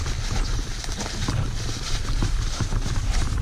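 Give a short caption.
Mountain bike riding over a rough dirt trail: tyres rolling over dirt and stones.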